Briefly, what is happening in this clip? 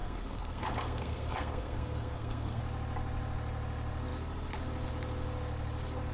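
Kobelco mini excavator's diesel engine running steadily under hydraulic load as its bucket digs out tree stumps.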